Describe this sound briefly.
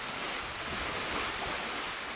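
Steady outdoor rushing noise of wind.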